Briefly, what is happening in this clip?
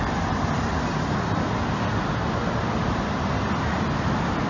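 Steady city street traffic noise: cars and trucks running by on a busy road.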